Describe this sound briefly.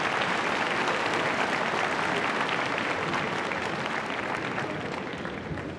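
Crowd of spectators applauding steadily.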